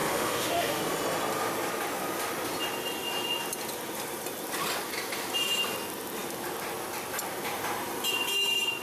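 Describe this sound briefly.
Steady noise at a street food stall.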